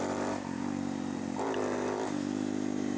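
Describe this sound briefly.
Honda MSX125 single-cylinder four-stroke motorcycle engine, fitted with a 31 mm throttle body and running without an air filter, pulling through the gears on the road.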